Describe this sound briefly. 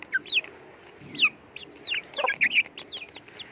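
Domestic chickens calling while they feed: many short, high, falling peeps and chirps in quick irregular runs, with a few lower clucks among them.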